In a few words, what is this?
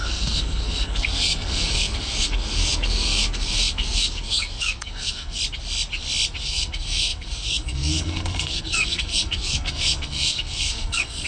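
grackle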